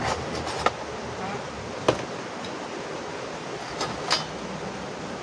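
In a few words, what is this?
cable connectors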